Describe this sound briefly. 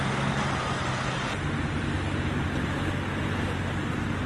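Steady hum of road traffic.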